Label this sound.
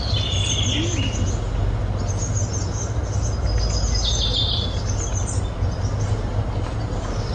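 birds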